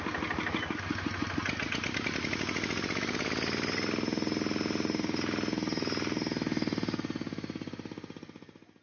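Kubota walk-behind tractor's single-cylinder diesel engine being throttled up. Its rapid chugging speeds up over the first few seconds and then holds at high revs, spinning the belt-driven dynamo that lights the headlamps. The sound fades away near the end.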